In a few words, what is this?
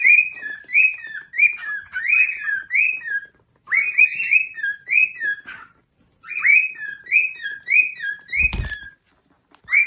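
cockatiel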